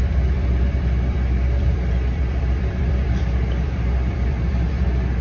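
Ford 6.8-litre V10 of a Super Duty truck idling in park, heard from inside the cab: a steady low rumble. The cylinder 3 misfire has been cured by swapping the ignition coil.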